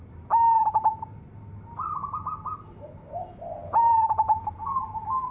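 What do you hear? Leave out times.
A zebra dove (perkutut) singing actively in full voice.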